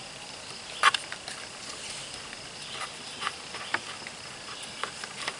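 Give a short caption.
Scattered small clicks and taps of new fuel line and carburetor parts being handled and fitted on a weed trimmer. Under them, insects chirp steadily.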